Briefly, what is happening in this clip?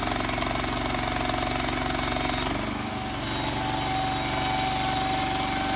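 Norwood LumberMate LM29 portable bandsaw mill running on its gasoline engine, the band blade cutting through a log with a steady whine.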